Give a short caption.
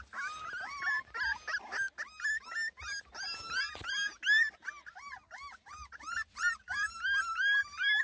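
A litter of young beagle puppies whining and whimpering, many short high cries overlapping one another.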